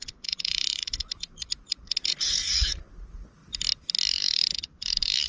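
Fly reel's click-and-pawl drag buzzing in quick spurts as a hooked fish takes line, stopping for about a second and a half midway before starting again.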